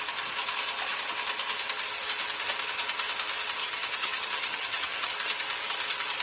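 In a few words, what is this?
lathe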